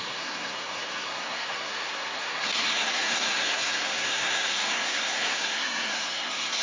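Steady city street traffic noise. About two seconds in it jumps to a louder, brighter hiss, with a faint steady whine through the middle part.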